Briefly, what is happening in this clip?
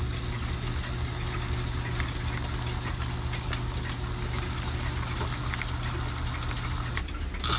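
HO-scale brass three-truck Shay locomotive and log cars running on model track: faint, regular clicking over a steady low hum.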